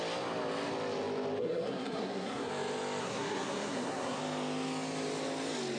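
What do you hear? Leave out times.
Mud-racing pickup truck engines running hard at high revs as the trucks race across a dirt track.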